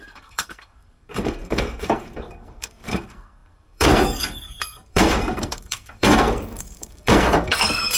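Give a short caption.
A long steel bar beating on the truck's front-end metal: a run of irregular heavy thunks and clangs, several of the later blows ringing. He is knocking at a rusted part that is hung up.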